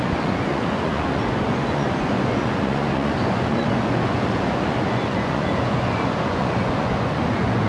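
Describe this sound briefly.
Steady rush of the South Esk River's fast, foam-streaked water.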